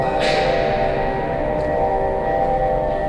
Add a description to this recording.
Inside the first hall of the bridge. The sound of a mechanic installation by the artist group "Therapeutische Hörgruppe Köln" during the Brueckenmusik 2013. soundmap nrw - social ambiences, art spaces and topographic field recordings/